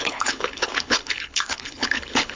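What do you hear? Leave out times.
Close-miked eating sounds: a spoonful of steamed egg and spicy chicken-stew broth taken in and chewed.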